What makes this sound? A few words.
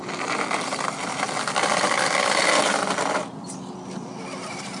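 RC truck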